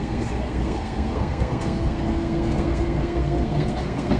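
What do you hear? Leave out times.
Long Island Rail Road commuter train running, heard from inside the car.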